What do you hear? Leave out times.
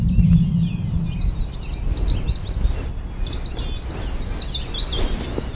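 Woodland ambience: many birds chirping in quick, falling whistles, scattered throughout over a steady high-pitched buzz.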